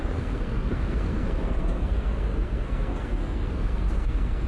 audresseles, meeresufer bei ebbe, spaziergang
gang durch und über schlickigen sand, nasse felsen, muschelreste, kleine steine be ebbe
fieldrecordings international:
social ambiences, topographic fieldrecordings